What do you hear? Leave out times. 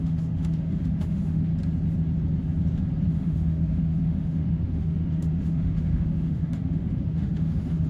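Airbus A350 cabin noise on the ground.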